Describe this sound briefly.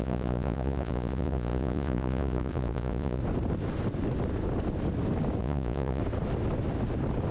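Loud, steady wind noise buffeting the microphone: an even low rush with no breaks.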